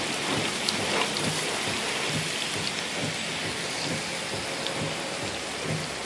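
Thunderstorm wind and rain: a steady rushing noise with an irregular low rumble that comes and goes.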